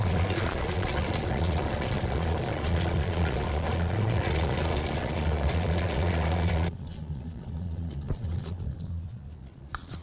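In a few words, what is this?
kitchen noise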